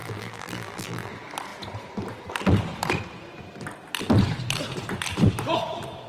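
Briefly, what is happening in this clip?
Table tennis ball knocks.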